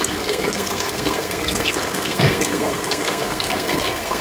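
Spring rolls deep-frying in hot oil in a wok: a faint, steady sizzle full of small crackles, with one soft knock about halfway through.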